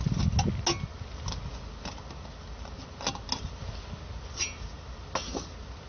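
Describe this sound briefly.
Thin perforated sheet-metal panels of a folding stove windscreen and its wire pot supports clicking and clinking as they are fitted together by hand.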